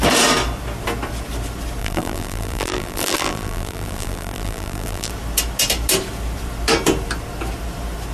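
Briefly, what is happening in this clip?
Metal breaker-panel cover being fitted back onto an electrical panel: scattered clunks, scrapes and clicks of sheet metal.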